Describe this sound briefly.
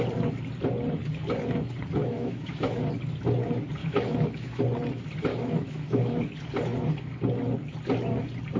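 Top-load washing machine agitating a load of towels in soapy water.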